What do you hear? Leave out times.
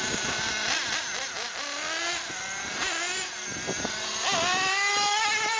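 Radio-controlled car's small, high-revving motor whining up and down in pitch over and over as the car speeds up and slows while it is driven around.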